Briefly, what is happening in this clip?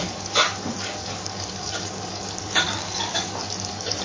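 Chopped garlic frying in hot vegetable oil in a frying pan: a steady sizzle with scattered sharper pops. The oil is coming up to a boil around the garlic in the early stage of frying.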